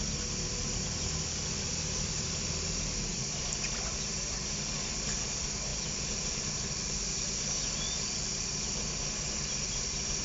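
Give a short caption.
Steady high insect chirring, typical of crickets in the grass.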